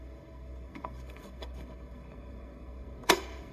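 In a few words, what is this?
nozzle attachment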